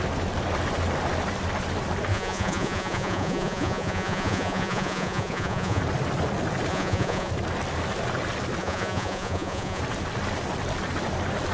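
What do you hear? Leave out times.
Ambient soundtrack of a 3D virtual desert artwork played over screen share: a steady low hum under an even rushing noise, running on without a break.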